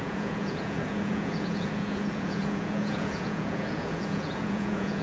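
Steady droning room noise of a large indoor show arena, with a constant low hum through it and faint short high chirps recurring every second or so.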